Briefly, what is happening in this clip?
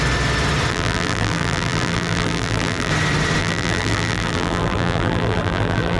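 A vintage Scorpion snowmobile's two-stroke engine runs steadily as the sled rides along at low speed.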